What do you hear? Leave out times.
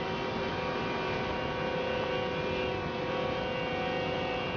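Self-propelled heavy-load transport trolley, laden, driving slowly with a steady mechanical whine of several tones held together.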